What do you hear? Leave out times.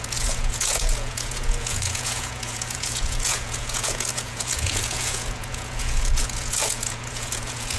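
Foil wrappers of Upper Deck hockey card packs crinkling and tearing as the packs are ripped open, with irregular crackles and card-handling rustles, over a steady low electrical hum.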